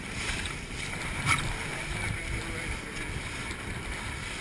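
Wind buffeting the microphone over water rushing and splashing past the hull of a wooden log canoe sailing hard, with a brief knock about one and a half seconds in.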